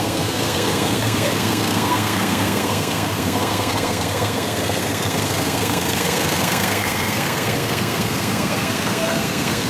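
A steady engine drone with indistinct voices mixed in, holding an even level with no sudden events.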